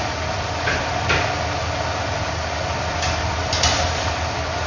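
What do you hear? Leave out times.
Food sizzling steadily in a frying pan on the stove.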